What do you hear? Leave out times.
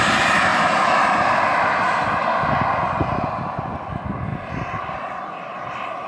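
Radio-controlled model jet's K-80 gas turbine heard close up.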